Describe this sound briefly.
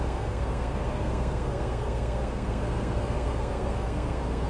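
Steady drone of a Grumman AA-5-series single-engine light plane's piston engine and propeller, heard inside the cabin in level flight. It is mostly low rumble and does not change.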